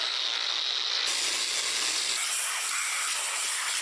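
Angle grinder with a surface-cleaning disc running against the aluminium cylinder head's gasket face, scrubbing the deck clean. The steady grinding changes character abruptly twice.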